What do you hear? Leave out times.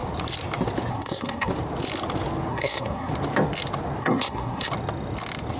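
Ratchet wrench with a 5/8-inch spark plug socket on an extension, clicking in short, irregular strokes as a rusty old spark plug is worked loose from the M54 inline-six. The plug's threads squeak as they turn.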